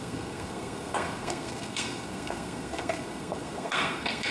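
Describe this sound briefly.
Small screwdriver prying at a little metal clip on a pin in a drum brake shoe assembly, making scattered sharp metallic clicks and ticks.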